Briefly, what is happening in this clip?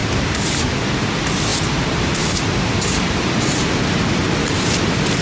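Soft brush swept over a half-buried glass bottle and the soil around it.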